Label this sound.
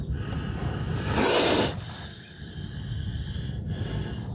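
snake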